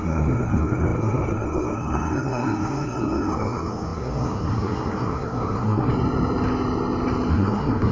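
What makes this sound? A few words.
excavator engine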